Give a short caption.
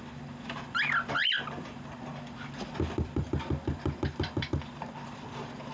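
Cockatiel gives two short, loud chirps.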